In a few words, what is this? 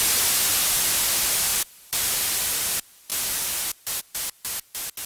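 static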